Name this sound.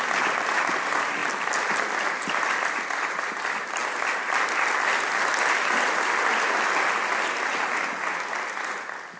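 applause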